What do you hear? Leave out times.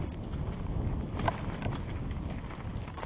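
Wind buffeting the microphone while a mountain bike speeds down a rough dirt trail: a steady rumble of tyres and rushing air, with small clicks and rattles from the bike over the bumps.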